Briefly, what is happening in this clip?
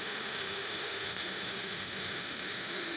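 Aluminum MIG welding arc from an HTP Pro Pulse 220 MTS welder: a steady hiss.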